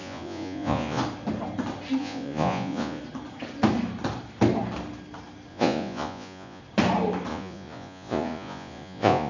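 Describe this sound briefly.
Taekwondo kicks striking a kick shield and target paddle.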